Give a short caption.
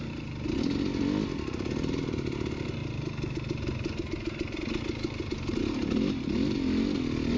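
KTM 250 dirt bike engine revving up and down continuously with short throttle changes while riding a rough trail, with rattling from the bike over the rocks.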